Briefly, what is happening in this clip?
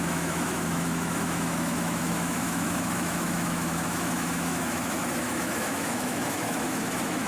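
Zoomlion EH100 tracked rice combine harvester running steadily under load as it cuts rice: an even, loud engine drone with a constant pitch.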